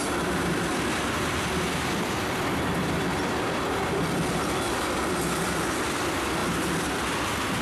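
A freight train's ethanol tank cars rolling past, their steel wheels running on the rails in a steady, unbroken noise.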